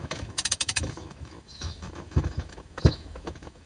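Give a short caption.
Socket wrench ratcheting on a steering wheel's centre bolt.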